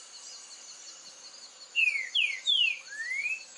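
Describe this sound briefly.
Green-winged saltator (trinca-ferro) singing.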